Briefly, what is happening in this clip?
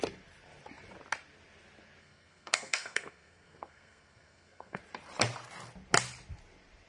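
Scattered small clicks and taps from eating with the hand and drinking from a plastic water bottle.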